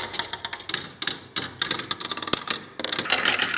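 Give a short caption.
Glass marbles rolling and clattering down a plastic marble run: a dense, uneven stream of clicks and rattles as they knock against the track pieces and drop into a catch tray.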